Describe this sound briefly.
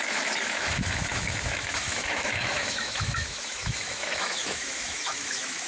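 Water running steadily from a hose into a small coffee pulper's hopper while ripe coffee cherries are poured in from a sack.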